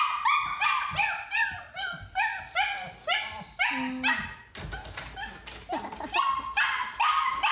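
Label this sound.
puppy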